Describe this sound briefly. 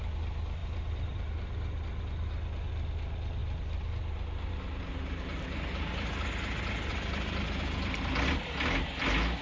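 Scania P 92 H 280 truck's six-cylinder diesel engine idling steadily.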